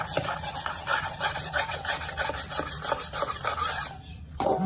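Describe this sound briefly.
Wet whetstone rubbed back and forth along the steel blade of a Chinese cleaver in quick, rhythmic sharpening strokes.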